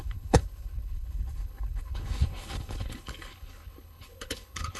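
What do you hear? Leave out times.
Hollow concrete blocks knocking and scraping as they are lifted and stacked by hand.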